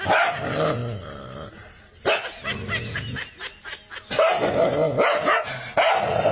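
Dog barking and growling in several loud bursts, with a run of quick, sharp barks in the middle and a longer stretch of growling and barking near the end. The dog is challenging its own reflection in a mirror.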